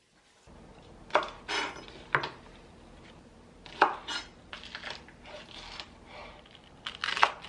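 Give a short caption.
Chef's knife slicing through red bell pepper and green chili peppers and knocking on a wooden cutting board, in irregular cuts.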